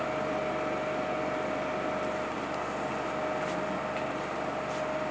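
Steady machine hum with a thin whine that drops out about halfway through and comes back near the end, and a few faint ticks.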